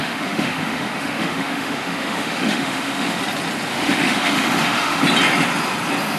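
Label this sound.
tram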